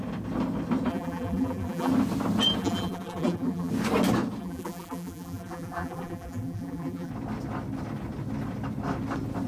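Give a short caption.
Ride inside a small four-person Poma gondola cabin.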